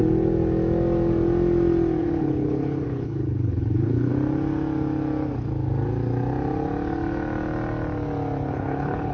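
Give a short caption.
Lifted side-by-side UTV's engine running at a steady low drone.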